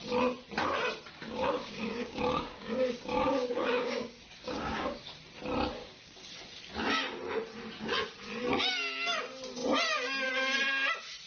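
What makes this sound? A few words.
pig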